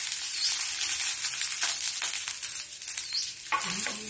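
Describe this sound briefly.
Egg fried rice sizzling in a frying pan on a portable stove, with a wooden spatula scraping and scooping it.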